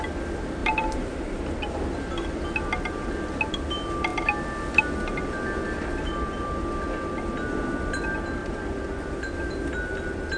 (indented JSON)
{
  "title": "Rue Jean Jaurès, Saint-Nazaire, France - Chimes in a small garden",
  "date": "2021-02-20 13:10:00",
  "description": "The wind and the chimes in a small garden in the city. ZoomH4 recording",
  "latitude": "47.28",
  "longitude": "-2.21",
  "altitude": "12",
  "timezone": "Europe/Paris"
}